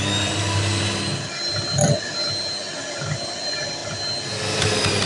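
Electric hand mixer whipping cream in a glass bowl. The motor switches on and whines up to speed, runs steadily with its beaters whirring, then starts to wind down with a falling pitch near the end.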